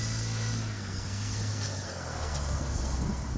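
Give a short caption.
An engine revving up and holding high, with a whine that climbs and holds with it.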